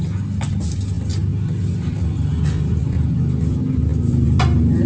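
Steady low rumble with a few faint light clicks, as of spice shakers being handled over a steel bowl.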